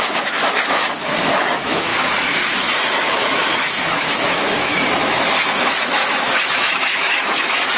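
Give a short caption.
Tornador compressed-air cleaning gun spraying cleaner over an engine: a loud, steady hiss with a fast rattle running through it and a few brief dips.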